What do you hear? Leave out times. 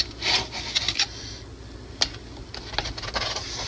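Metal spatula scraping under cookies on a round metal baking pan. It makes a series of short scrapes and light taps as the cookies are worked loose.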